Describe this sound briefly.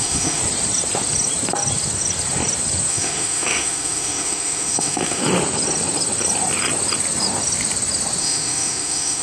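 Steady insect chirping.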